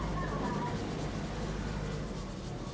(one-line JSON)
{"title": "Taifeng Rd., Taimali Township - Small village", "date": "2014-09-05 10:47:00", "description": "Small village, Cicadas and traffic sound, The weather is very hot\nZoom H2n MS +XY", "latitude": "22.61", "longitude": "121.00", "altitude": "30", "timezone": "Asia/Taipei"}